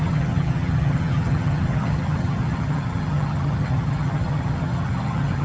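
Steady low rumble of wind buffeting the camera microphone, with no distinct event in it.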